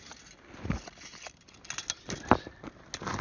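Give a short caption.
Irregular rustling, scraping and crunching from clothing fabric brushing against the camera and hands moving in snow while a freshly caught pike is handled. The noises are short and uneven.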